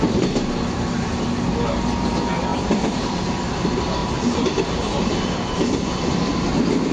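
Taiwan Railways passenger train running on the rails, heard from inside the carriage as a steady rumble.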